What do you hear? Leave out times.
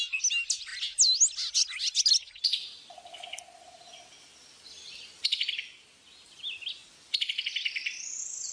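Recorded calls of several small wild birds spliced together: a changing run of chirps, whistled notes and fast rattling trills that switches abruptly from one bird to the next. It is played as a lure call for trapping small birds.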